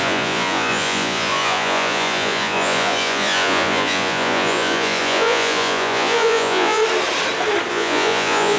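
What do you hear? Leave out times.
Freight wagons of a Rumo/ALL train, covered grain hoppers and boxcars, rolling past close by: a steady rumble and clatter of steel wheels on the rails, with a wheel squeal coming in late on.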